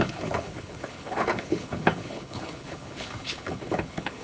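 Hands pressing a cap closed over freshly routed wiring and washer hose. There are soft, scattered clicks and rustles of plastic and rubber being pushed into place.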